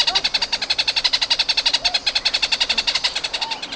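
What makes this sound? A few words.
honeyguide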